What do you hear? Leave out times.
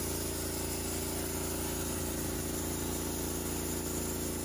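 Portable bandsaw sawmill's engine running steadily while the band blade cuts along a wooden timber.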